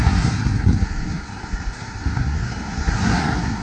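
Wind buffeting a handheld camera's microphone while running, a gusty low rumble that is strongest at the start and about a second in.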